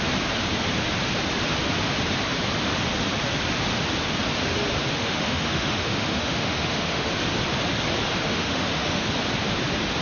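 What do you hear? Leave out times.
Iguazú Falls' many cascades pouring into the gorge: a loud, steady rush of falling water.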